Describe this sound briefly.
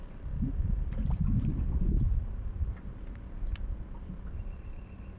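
Ambience on a small fishing boat on open water: low wind rumble on the microphone with a faint steady hum and a few light clicks.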